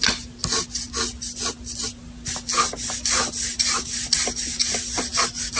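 Pencil scratching on paper in short, quick strokes while drawing light hatch marks: a faint, irregular run of brief scratches, several a second.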